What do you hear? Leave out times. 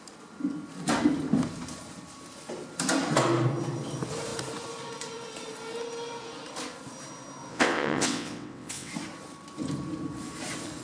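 A KONE EcoDisc gearless lift machine and its car: several sharp clunks and clicks from the lift equipment.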